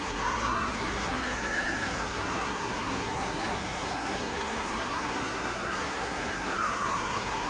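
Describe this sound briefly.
Emergency vehicle siren wailing.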